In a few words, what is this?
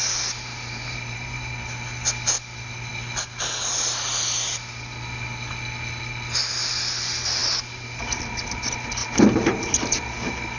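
aerosol spray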